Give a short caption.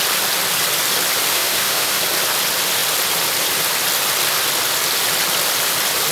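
Small waterfall pouring off a fallen log into a creek pool.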